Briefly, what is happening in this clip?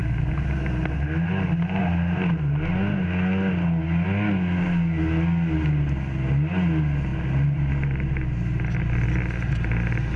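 Sea-Doo GSX 800 personal watercraft's Rotax 787 two-stroke twin running under way.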